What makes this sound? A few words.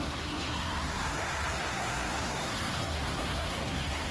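waterfall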